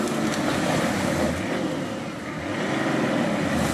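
Off-road 4x4 engine running under load as the vehicle crawls through tall grass, its note rising and falling several times with the throttle.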